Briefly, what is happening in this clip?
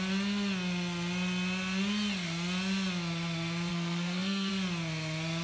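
Two-stroke chainsaw running at high revs through a felling cut, its pitch rising and falling as it bogs under load and recovers.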